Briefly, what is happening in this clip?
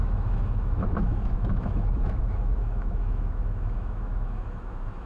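Car cabin noise while driving.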